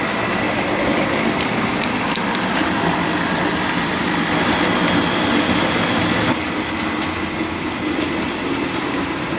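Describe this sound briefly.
OO gauge model trains running: the steady whirr of small electric locomotive motors and the rattle of wheels on the track.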